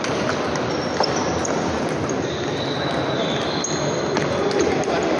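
Table tennis balls clicking against bats and tables in an irregular rally rhythm, over the din of a busy hall with background voices.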